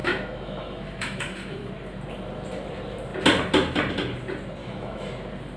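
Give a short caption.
Table sounds of a meal eaten by hand: a few light knocks and clinks of plates and steel bowls.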